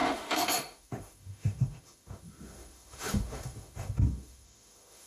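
A few soft knocks and bumps of someone moving close to the microphone, with two louder, deeper thumps about three and four seconds in.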